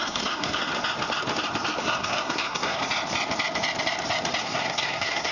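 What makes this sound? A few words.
steam locomotive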